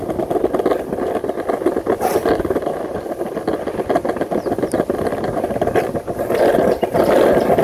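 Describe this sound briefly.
Surfskate wheels rolling over street pavement, a steady grinding rumble with rattles from the board. There are occasional sharp knocks.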